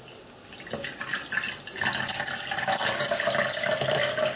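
Water poured from a plastic measuring jug into a cut-down plastic bottle, a splashing trickle that starts about two seconds in, after a few light handling knocks.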